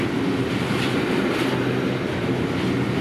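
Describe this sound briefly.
Container freight train's wagons rolling past close by: a steady rumble of wheels on rail, with scattered clicks as the wheels pass over rail joints.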